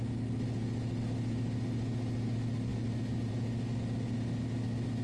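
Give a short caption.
Cessna 172's piston engine and propeller heard from inside the cabin, a loud steady drone at climb power after takeoff.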